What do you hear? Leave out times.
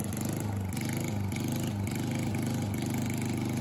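Toro walk-behind gas lawn mower running steadily while cutting grass.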